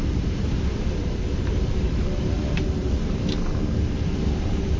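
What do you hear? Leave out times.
The King Air A100's twin Pratt & Whitney PT6A turboprop engines and propellers, heard from inside the cockpit.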